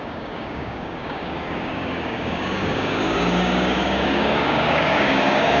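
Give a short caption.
Iyotetsu 5000-series low-floor tram approaching slowly on a depot track: its electric traction drive whines in several steady tones over the rumble of wheels on rail.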